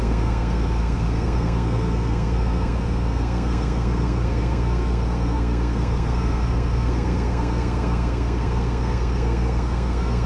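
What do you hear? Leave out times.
Piston engine and propeller of a high-wing single-engine light aircraft, running steadily in flight and heard inside the cockpit as a loud, even drone.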